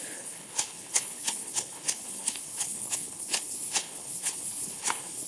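Butane soldering iron being struck on the flint igniter in its cap to light it: a run of sharp, even clicks, about three a second, starting about a second in.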